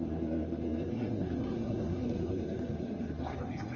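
A vehicle engine idling steadily, its low, even pulsing unchanged throughout, with voices starting up faintly near the end.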